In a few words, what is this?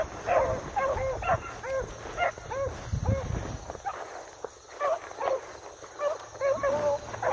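beagle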